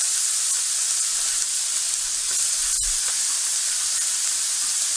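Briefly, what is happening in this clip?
Sliced onions and garlic sizzling in a hot stainless steel pan, left to sit so they take on color.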